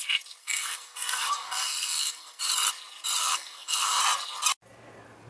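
A hand rubbing and swishing soaked green mung beans in water in a glass bowl, in short irregular bursts, washing off their green husks.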